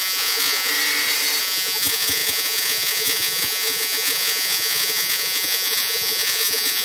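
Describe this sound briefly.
Dekton DK-AG850 850 W angle grinder cutting through a galvanised steel square tube with a thin cut-off disc: a steady motor whine under a harsh grinding hiss.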